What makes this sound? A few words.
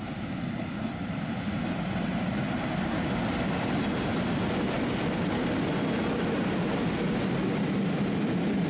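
freight train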